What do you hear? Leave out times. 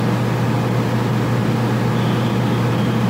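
Steady low hum of room noise, with a few faint ticks and scratches of a needle tool tracing lines in a soft clay tile.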